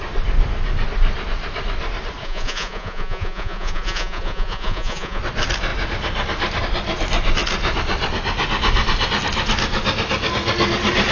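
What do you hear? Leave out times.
Steam train running along the line, with a run of sharp clicks from the wheels over rail joints and a steady rumble.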